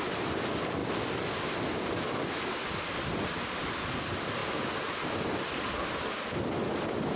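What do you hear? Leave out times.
Sea waves washing onto a beach.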